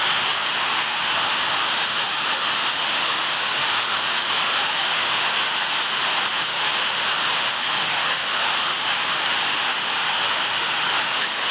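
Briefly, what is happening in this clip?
Hailstorm: hail and heavy rain falling on a paved street, a loud, steady hiss.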